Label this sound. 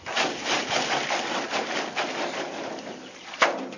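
paper tubes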